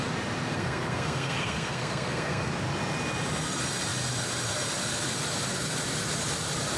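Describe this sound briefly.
Steady rushing background noise.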